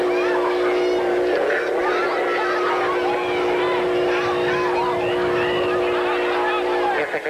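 Football crowd of many spectators yelling and cheering together. Underneath runs a steady hum of several held tones that cuts off near the end.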